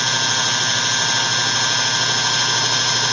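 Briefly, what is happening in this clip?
Wind generator spun on a test bench by a drive motor at about 765 RPM: a steady whine made of several high tones over a low hum.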